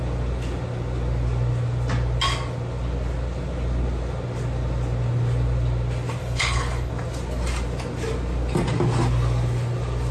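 A metal ladle clinks against a saucepan of brine: one sharp clink about two and a half seconds in, another at six and a half, and a quick double near nine seconds. A steady low hum runs underneath.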